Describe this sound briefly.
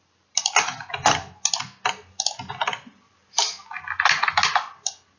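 Computer mouse and keyboard clicks, short and irregular, some coming in quick runs, as someone works at a PC.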